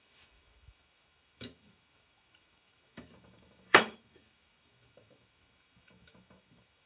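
Scattered light clicks and knocks of hard objects being handled, the loudest a single sharp knock about four seconds in.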